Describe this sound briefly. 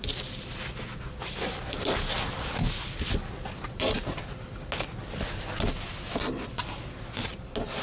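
Small craft items being handled on a tabletop: soft rustling broken by several light clicks and taps.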